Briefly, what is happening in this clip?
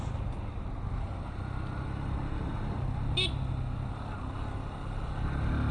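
A vehicle engine running steadily while under way, with road and wind rumble.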